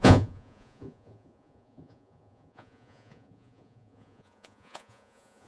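Camper door shut with one loud bang shortly after the start, followed by a few faint knocks and clicks.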